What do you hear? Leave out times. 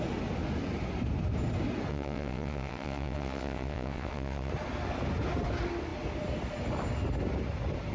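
Red Israel Railways double-deck passenger train running along the line and passing underneath, with a steady rumble of wheels on rails.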